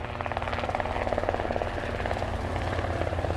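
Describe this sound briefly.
Dirt bike engines running with heavy wind noise on a phone microphone.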